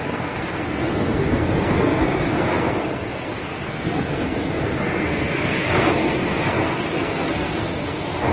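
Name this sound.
sea waves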